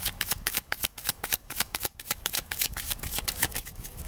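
A deck of tarot cards being shuffled by hand: a fast, continuous run of crisp card-on-card clicks.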